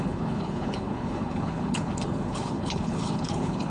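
A person chewing french fries, with small crisp mouth clicks scattered throughout, over a steady low hum.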